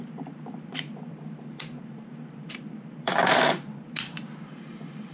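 Small metal clicks from a padlock and its key being handled, with a louder half-second metallic scrape just past the middle, the key working against the lock.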